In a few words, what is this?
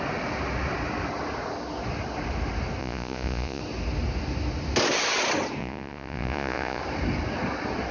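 gunfire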